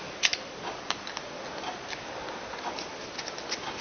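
Small plastic and paper handling noises: light clicks and ticks as paper strips are fitted into a small yellow plastic toy frame, scattered through, with the sharpest click about half a second in and a quick run of them near the end.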